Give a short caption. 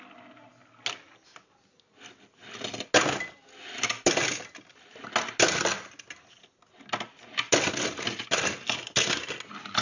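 Die-cast metal toy cars clinking and clattering as they are handled, knocked together and set into a plastic storage case.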